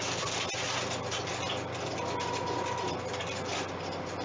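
Relays and crossbar switches of a 1971 Fujitsu crossbar PBX clattering in a dense, irregular run of clicks as the exchange sets up a call that has just been dialed, over a steady electrical hum. A brief steady tone sounds a little after two seconds in.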